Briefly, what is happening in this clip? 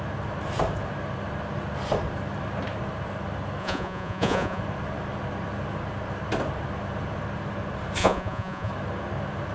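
Kitchen knife cutting through daikon radish on a plastic cutting board.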